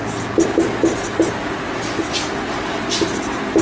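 Marker pen writing on a whiteboard: short, irregular taps and squeaks of the felt tip as the strokes are drawn. Several strokes come in the first second and a half, then a quieter stretch with a couple of faint squeaks, and more strokes near the end.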